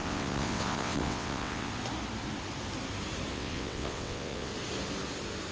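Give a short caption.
Steady wash of rain and road traffic on wet streets.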